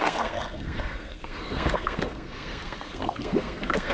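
Creek water splashing and sloshing as a person wades through it, with many short gurgles and splashes.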